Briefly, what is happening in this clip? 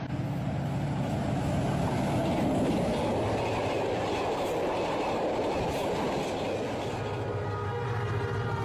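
Passenger trains passing close by, with the steady clatter of coaches over the rails.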